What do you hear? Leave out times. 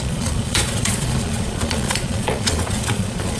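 Handmade greeting cards being slid into and leafed through in a tightly packed card storage box: scattered light paper taps and rustles, a few sharper ones, over a faint steady hum.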